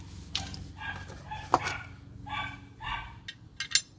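A dog barking about five times, short barks spread across the few seconds, with sharp metal clicks from steel brake parts being handled, the loudest about halfway through and near the end.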